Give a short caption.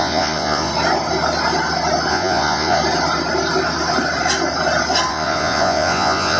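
Horizontal directional drilling rig running steadily: its engine and hydraulics make a continuous mechanical drone with steady tones running through it.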